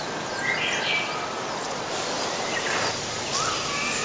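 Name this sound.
birds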